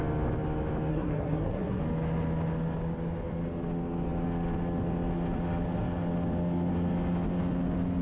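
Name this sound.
outboard motor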